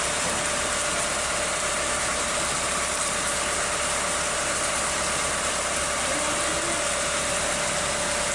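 Fuel-fed torch flame blasting into a large wasp nest in a tree: a loud, steady, unbroken roar with a constant hum under it.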